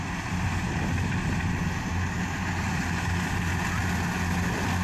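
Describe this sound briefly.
Kubota DC70 rice combine harvester running at working speed while cutting and threshing lodged rice: a steady diesel engine hum under the rattle of the cutter and threshing drum.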